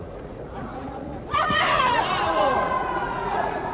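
Several voices suddenly shout out about one and a half seconds in and keep calling over one another, above a low background of chatter.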